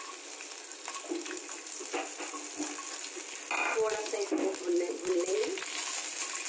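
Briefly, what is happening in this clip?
Garlic cloves sizzling in a little hot oil in a wok.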